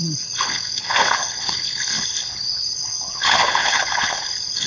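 Water sloshing and splashing in two bursts as a man wades and works a cast net in the water, with a sharp tap near the end. A steady high chirring of crickets runs underneath.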